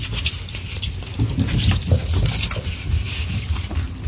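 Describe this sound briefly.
Long-coat Chihuahua puppies scrabbling and playing on a nylon sheet.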